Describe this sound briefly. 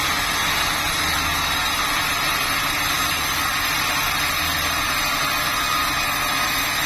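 Sawmill band saw running steadily as it cuts through a hardwood beam, a continuous machine drone with a hiss in the high end.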